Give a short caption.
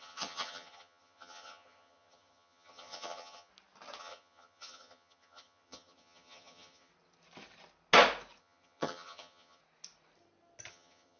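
Heavy meat cleaver chopping through a raw chicken, bone included, onto a wooden cutting board: a series of sharp chops at irregular intervals, several of them hard blows, with quieter knocks and handling sounds between.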